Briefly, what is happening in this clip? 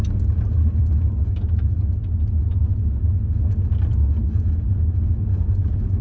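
Steady low rumble of a car driving on a gravel road, heard from inside the cabin, with scattered light ticks.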